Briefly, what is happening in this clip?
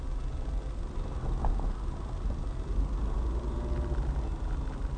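Car driving slowly, heard from inside the cabin: a steady, heavy low engine and road rumble.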